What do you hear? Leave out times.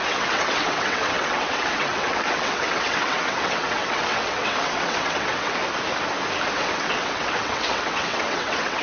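Steady rain falling, an even hiss of many drops, with a few sharper, louder drop impacts standing out now and then.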